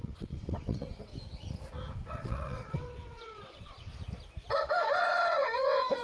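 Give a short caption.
Aseel roosters crowing.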